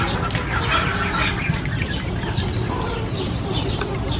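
Birds chirping, with scattered small clicks and a steady low rumble underneath.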